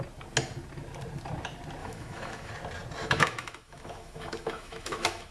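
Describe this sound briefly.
Sizzix Big Shot die-cutting and embossing machine being hand-cranked, drawing an embossing folder and cutting pad through its rollers with a steady mechanical grinding. A few sharp clicks come through during the cranking.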